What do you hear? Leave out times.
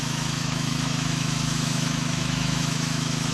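Small engine of a walk-behind radial-brush sweeper running steadily, with the rotating brush head scrubbing over asphalt. The engine pitch shifts up and back a couple of times as the load changes.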